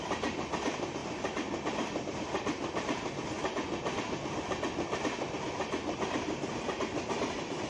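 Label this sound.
passenger train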